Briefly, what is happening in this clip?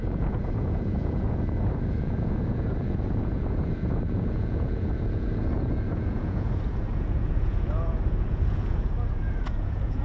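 Steady low engine rumble from boats on the river, with wind buffeting the microphone.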